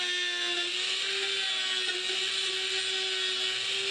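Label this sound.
rotary tool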